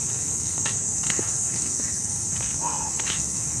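Steady high-pitched insect chorus, such as crickets, with a few faint footsteps on grass and soil.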